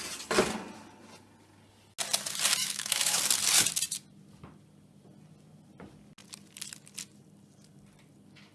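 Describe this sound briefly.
Kitchen handling noises while a baked sponge cake is taken out of the oven: a few clicks and a short noisy swell.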